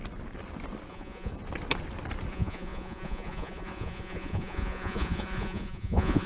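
Electric mountain bike rolling fast down a loose stony track: wind buffeting the microphone over the rumble and crunch of tyres on gravel and rocks, with scattered rattles and a louder jolt about six seconds in.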